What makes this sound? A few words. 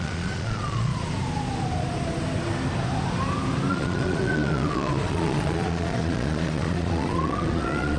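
siren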